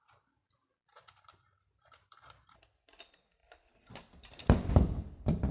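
Light clicks of small plastic camera-mount parts being handled, then from about four seconds in the loud crinkling and rustling of a clear plastic bag being handled.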